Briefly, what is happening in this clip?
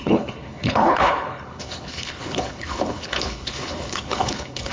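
A spoon stirring a thick, mayonnaise-dressed pasta salad in a large stainless steel bowl.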